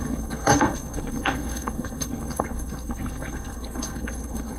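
Kimchi stew simmering and bubbling in a pot on a portable burner. A quick pair of clicks, chopsticks against a bowl, comes about a second in, and a single click follows shortly after.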